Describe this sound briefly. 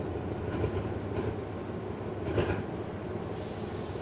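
Diesel locomotive idling at a standstill with a steady low engine hum.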